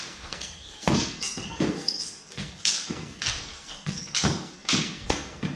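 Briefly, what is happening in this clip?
Fencers' feet stamping and thudding on a hall floor while sword and dagger blades clash, some strikes leaving a short high ring.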